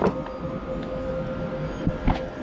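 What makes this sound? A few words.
fuel pump assembly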